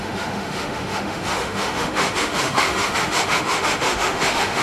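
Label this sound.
gas torch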